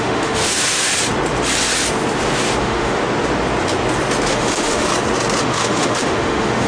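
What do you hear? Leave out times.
Plastic wrap and tape on a cardboard shipping box being cut with a small knife and pulled at by hand.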